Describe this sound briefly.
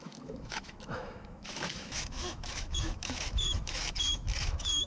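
Dead elm branches being worked off in the crown: wood cracking and breaking, with scraping and rustling of limbs and leaves.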